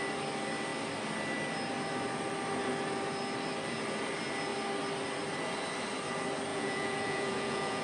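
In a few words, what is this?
carpet cleaner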